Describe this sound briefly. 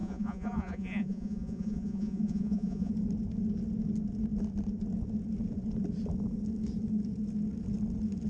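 Steady wind and road rumble on a camera riding on a road bike in a group of cyclists.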